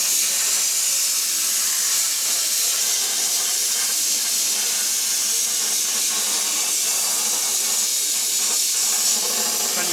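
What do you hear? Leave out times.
CNC plasma cutter torch cutting steel plate.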